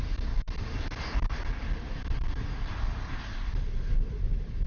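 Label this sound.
jet engine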